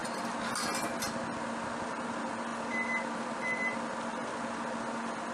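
Steady background hum with two light metallic clinks, a metal measuring spoon knocking against a stainless bowl, about half a second in. Two short high beeps follow a little after the middle.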